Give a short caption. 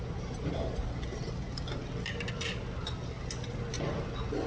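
A metal spoon clicking and scraping against a bowl in irregular taps while eating.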